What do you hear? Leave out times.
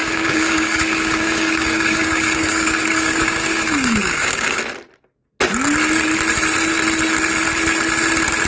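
Silver Crest high-speed countertop blender chopping whole pickled olives, pits and all, in water.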